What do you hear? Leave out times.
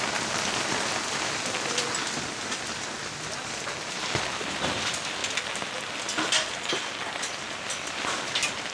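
Heavy rain with hail falling, a dense steady hiss peppered with many sharp clicks of hailstones striking.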